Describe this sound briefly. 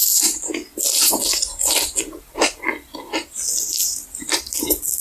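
Close-miked chewing and biting of sugar-coated gummy candy: a steady run of irregular crunches and mouth clicks.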